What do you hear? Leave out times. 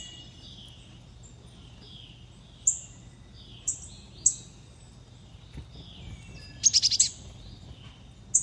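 Wild songbirds calling.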